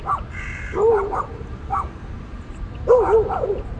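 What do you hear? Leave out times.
Birds calling in short, repeated calls throughout.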